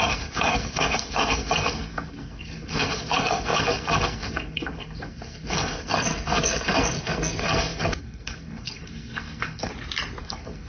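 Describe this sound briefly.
A steak knife saws back and forth through the charred crust of a thick bone-in cowboy ribeye on a wooden cutting board.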